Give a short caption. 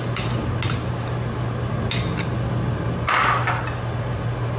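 Metal spoon clinking and tapping against a bowl and a stainless-steel pot while crushed ginger and garlic are spooned out: a few scattered taps.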